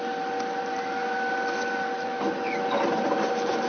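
A steady machine hum holding a few even tones, with light rustling of newspaper pressed against a painted panel, a little louder about three seconds in.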